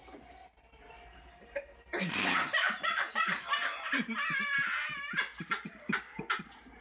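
Loud laughter breaks out about one and a half seconds in, opening with a breathy burst and ending in a run of short, quick laugh pulses.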